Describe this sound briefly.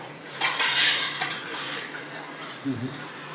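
A stainless-steel serving spoon scraping and clinking against a steel bowl and plate as rice is served.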